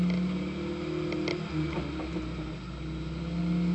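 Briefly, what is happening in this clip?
A 4x4's engine labouring at low speed through mud and ruts.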